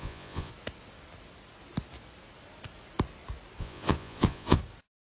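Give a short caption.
A run of light, irregular clicks and knocks, about a dozen, uneven in spacing and strength.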